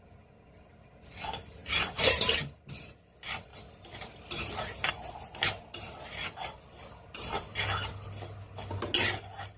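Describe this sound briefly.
A steel spoon stirring and scraping split moong dal around a black kadai as the dal is dry-roasted, in a string of irregular scrapes with the grains rustling against the pan.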